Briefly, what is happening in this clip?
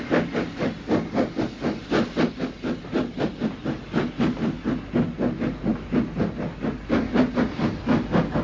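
Steam tank locomotive, a Great Southern-built 0-6-2, working a passenger train.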